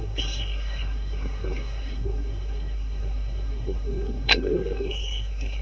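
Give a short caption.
Many short, high bird chirps.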